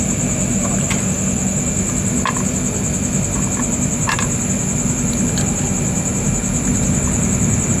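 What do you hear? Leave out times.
Steady background noise: a constant high whine and a low hum, with scattered faint clicks.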